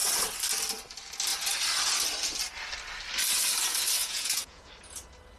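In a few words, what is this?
rebar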